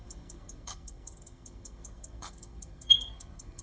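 Fast, even, high-pitched ticking, about five a second, typical of a calling insect, with one loud, sharp falling chirp about three seconds in.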